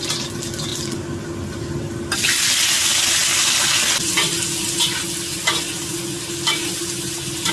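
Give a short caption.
Kitchen cooking sounds: a steady hiss with frequent sharp clinks of a utensil against a pan or dishes, over a steady low hum. The hiss starts, swells and drops out abruptly a few times.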